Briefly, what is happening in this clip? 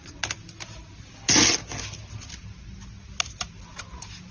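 Dry in-shell sunflower seeds rustling and clicking as they are handled and pushed into a raw potato.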